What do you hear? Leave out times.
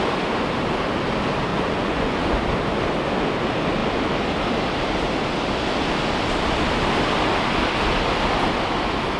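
Surf breaking on a shingle beach: a continuous rushing wash that swells and eases with the waves.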